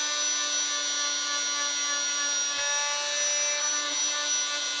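Oscillating multi-tool running steadily with a high whine, its sanding pad working dried filler off the steel blade of a putty knife.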